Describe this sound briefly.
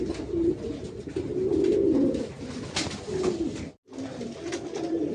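Domestic pigeons cooing continuously, several birds' low warbling coos overlapping.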